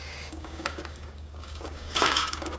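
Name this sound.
cable ties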